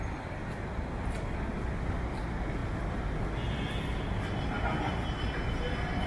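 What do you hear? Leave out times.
City road traffic.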